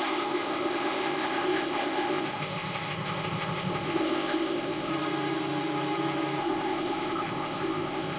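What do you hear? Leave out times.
OX SB-800 portable band sawmill running, its band blade cutting lengthwise through a log with a steady mechanical drone and several steady tones.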